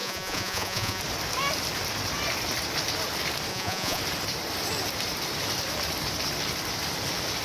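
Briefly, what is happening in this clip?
Steady rain falling on puddled ground and garden plants.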